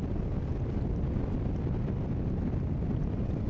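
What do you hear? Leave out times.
Strong wind buffeting the camera microphone: a steady, loud, low rumble with no other distinct sound.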